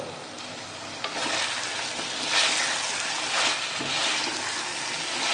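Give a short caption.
Chicken and masala sizzling in a pot while being stirred.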